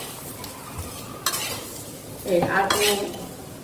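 A spoon stirring beef frying in a stainless steel karahi, with a light sizzle and a scraping burst about one and a half seconds in.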